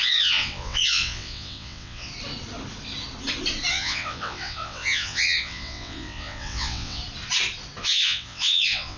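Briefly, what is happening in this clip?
A flock of Indian ringneck parakeets giving many short, harsh squawks, with wings fluttering as birds take off and land.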